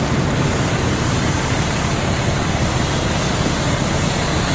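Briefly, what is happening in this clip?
Fire engine's engine running steadily, with a few brief sharp knocks of equipment being handled on the truck.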